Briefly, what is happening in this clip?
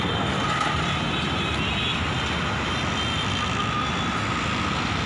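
Steady city street traffic noise: a continuous hum of passing cars, motorbikes and auto-rickshaws.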